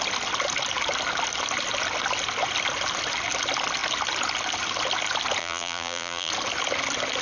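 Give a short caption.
Running water trickling steadily, a continuous splashing hiss with fine ticks and no change through the stretch.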